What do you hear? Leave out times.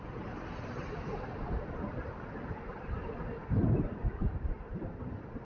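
Steady road and traffic noise heard while riding along a city street.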